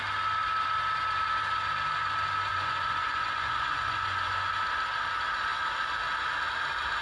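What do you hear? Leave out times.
Sound-equipped model diesel locomotives, a Kato AC4400 with a Tsunami sound decoder and an Atlas Dash 8 with a Tsunami 2, running past with simulated diesel engine sound from their onboard speakers.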